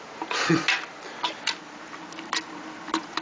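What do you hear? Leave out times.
A hand masher pounding cut strawberries and white peaches in a glass jar: irregular knocks and squishes, with sharper taps where it strikes the glass.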